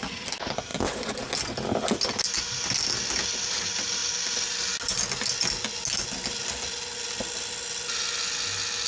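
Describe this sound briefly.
K'nex ball machine running: plastic balls clicking and clattering along the tracks and lifts in irregular rattling bursts, over the faint steady hum of its motor driving the lifts.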